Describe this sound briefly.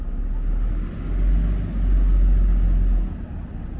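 City street traffic: the steady hum of cars and other road vehicles.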